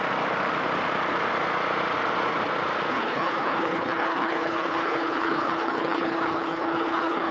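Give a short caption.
Yamaha XT660R single-cylinder engine running steadily at a cruise of about 60 km/h, heard from on the bike with wind rushing over the microphone. Other motorcycles' engines run close around it.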